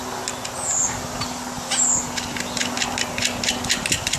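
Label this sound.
wire handling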